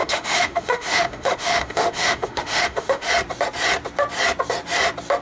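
Steel scraper shaving an inlaid wooden rosette on a guitar top in quick, repeated strokes, several a second, leveling the rosette flush with the surface of the top. The scraping stops at the very end.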